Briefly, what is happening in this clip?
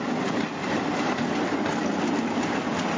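British Rail Class 47 diesel locomotive's Sulzer 12-cylinder engine running steadily and loudly as the locomotive passes close by with its coaches.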